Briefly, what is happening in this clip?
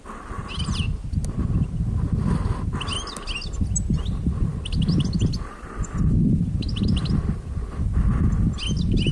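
European goldfinches twittering and calling, a run of short rapid trills repeated throughout.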